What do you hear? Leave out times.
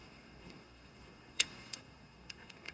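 Small sharp metal clicks from an Allen key working the set screws on top of an air rifle's action.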